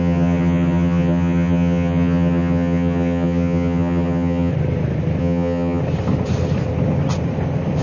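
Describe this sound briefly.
A motor running steadily with a low drone.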